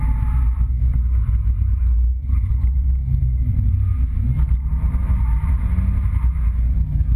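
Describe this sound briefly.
Nissan 200SX drift car's turbocharged four-cylinder engine heard from inside the cabin, revs rising and falling over and over as it is driven through drifts, over a heavy low rumble.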